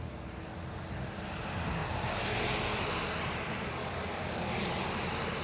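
A vehicle passing on the highway: engine and tyre noise that swells from about two seconds in, is loudest around three seconds, then slowly fades.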